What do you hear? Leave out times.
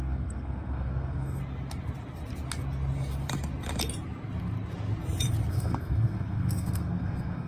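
A sport water bottle being handled: scattered sharp clicks and light knocks from its plastic cap and body as it is turned over and opened, over a steady low hum.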